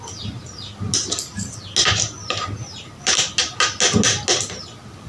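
Eating sounds from a meal of noodles: a string of sharp clicks and taps, with a quick run of about six clicks a little past the middle.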